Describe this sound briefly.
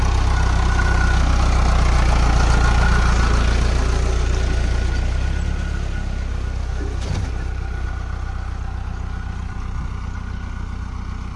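Mahindra tractor's diesel engine chugging evenly at low revs.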